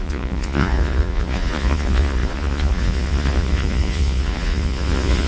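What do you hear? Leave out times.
Mountain bike riding down a dirt forest trail, heard from the rider's camera: a steady rumble of wind on the microphone with tyre noise on dirt, and scattered knocks and rattles from the bike over the bumps.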